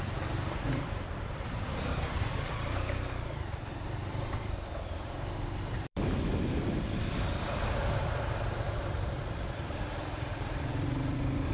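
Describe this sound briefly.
Dual-sport dirt bikes riding a rough mountain trail: steady engine and wind noise heard from a bike-mounted camera.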